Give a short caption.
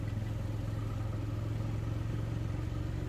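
Tuk tuk (three-wheeled auto rickshaw) engine running steadily while driving.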